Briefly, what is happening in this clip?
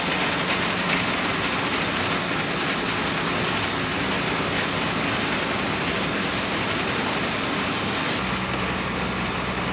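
Diesel bus engine running as the bus drives along, heard from inside the driver's cab, with road and cabin noise.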